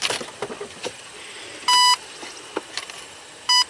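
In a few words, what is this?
circuit tracer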